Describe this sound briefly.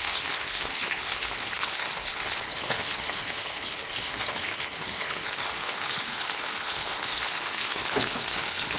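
Eggs frying in a nonstick pan: a steady sizzle that slowly grows quieter.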